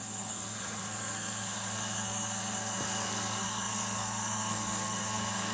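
Remote-control crop-spraying helicopter running steadily, an even engine and rotor hum with a high whine, growing slowly louder.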